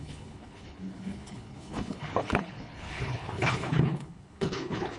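Kitchen clatter: a few sharp knocks of things being handled and set down, about two seconds in, with more knocking later and low voices in the background.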